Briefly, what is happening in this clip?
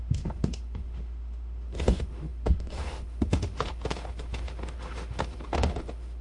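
Football trading card packs and boxes being opened and handled: crinkling and tearing of wrappers with irregular taps and knocks as cards and boxes are handled and set down.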